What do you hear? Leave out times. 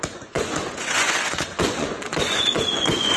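A 0.8-inch 399-shot fireworks cake firing rapid volleys of shots that burst and crackle overhead, broken by brief lulls.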